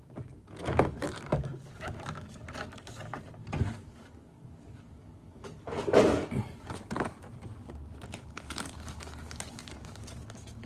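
Clear plastic packaging of a trading-card box being crinkled and handled in irregular bursts, with some tearing. The loudest crackle comes about six seconds in.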